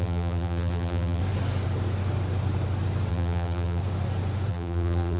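Ford GT's 3.5-litre twin-turbo EcoBoost V6 idling steadily. Its tone shifts about four seconds in.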